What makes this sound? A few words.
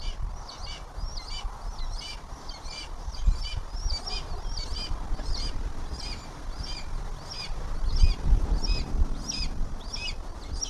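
bird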